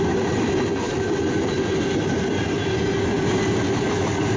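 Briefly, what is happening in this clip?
A freight train of covered hopper and tank cars rolling past close by at a steady speed. Its steel wheels on the rail make a continuous, even rumble and rattle.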